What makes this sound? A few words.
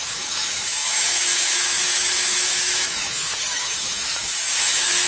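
table saw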